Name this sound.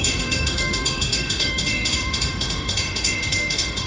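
freight train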